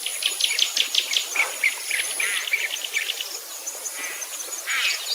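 Birds chirping, with a rapid run of short chirps in the first second or so and scattered calls after. A faint, thin, high insect buzz comes and goes underneath.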